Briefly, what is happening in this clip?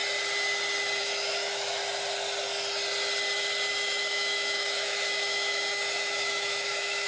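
Handheld heat gun running steadily, its fan blowing with a steady whine, passed over freshly epoxied tumblers to pop bubbles in the epoxy.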